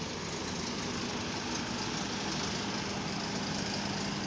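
Trailer-mounted diesel generator sets running steadily: a loud, constant engine drone with a steady low hum.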